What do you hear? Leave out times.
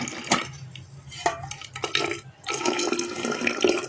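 Hot water poured from a steel bowl into the neck of a stainless steel vacuum flask, splashing and gurgling as it fills.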